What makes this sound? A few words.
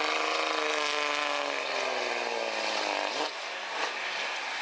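diesel truck engine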